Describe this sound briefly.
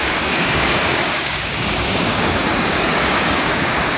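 Small ocean waves breaking and washing up the shore, a steady rush of surf, with wind buffeting the microphone.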